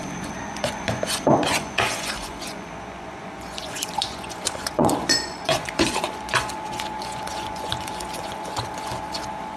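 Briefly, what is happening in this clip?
A metal fork stirring and beating thick egg-and-flour batter in a ceramic bowl: wet sloshing with irregular clinks of metal against the bowl. A faint steady hum runs underneath.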